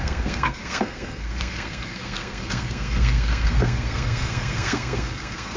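A spatula stirring bean sprouts in a pan of simmering sauce: scattered short scrapes and clicks over a steady hiss and low rumble.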